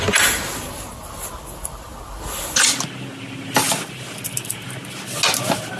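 Light, sharp clicks and taps of small hexacopter frame parts being handled: brass spring-loaded fittings and carbon-fibre plates knocking together, about half a dozen scattered clicks.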